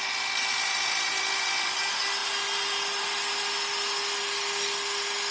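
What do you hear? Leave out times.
Compact router spindle on an MPCNC running with a steady, unchanging whine as its bit mills a pocket in hardwood, with the hiss of cutting under it.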